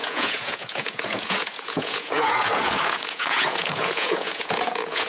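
Rustling and crinkling of clothing and gear being handled and carried, with scattered clicks and a couple of sharper knocks, about one and a half and four and a half seconds in.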